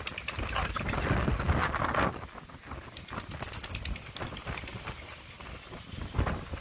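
Strong wind gusting against the microphone, rising and falling in buffets, with scattered crackling.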